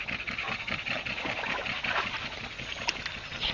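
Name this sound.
dog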